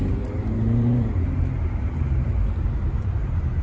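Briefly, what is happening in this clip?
Steady low rumble of a car driving, heard from inside the cabin: engine and tyres rolling over a packed-snow and ice-covered road.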